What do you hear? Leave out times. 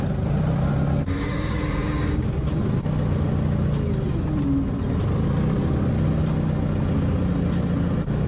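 Forklift engine running steadily as the forklift drives and turns.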